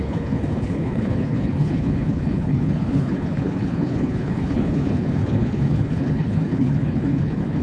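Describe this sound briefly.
Double-deck electric multiple unit pulling away from the platform.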